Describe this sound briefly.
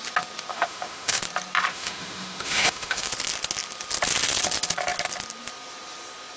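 Ziploc plastic zipper bag crinkling and rustling in gloved hands as it is filled with shredded chicken, with scattered clicks and taps.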